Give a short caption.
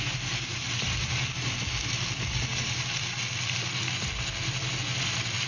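Pork, onions and freshly added shrimp paste sizzling steadily in a stainless steel frying pan while a spatula stirs them, with a few light knocks of the spatula on the pan. A steady low hum runs underneath.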